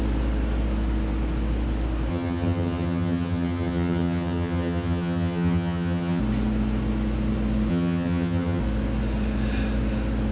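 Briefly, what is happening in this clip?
Steady low mechanical hum with a constant drone and an even hiss, unchanging throughout.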